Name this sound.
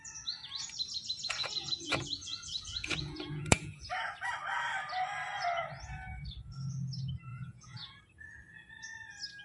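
air rifle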